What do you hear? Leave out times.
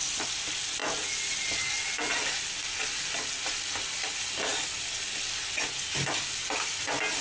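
Chopped onions and ginger-garlic paste sizzling gently in butter and oil in a metal kadai over low heat, while a spatula scrapes and knocks against the pan as they are stirred.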